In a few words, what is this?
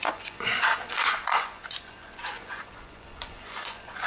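hand handling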